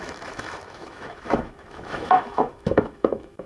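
Plastic bag crinkling as an Onforu 60 W LED flood light is drawn out of it, then a quick run of knocks and clacks as the light's housing is handled, the loudest about two seconds in.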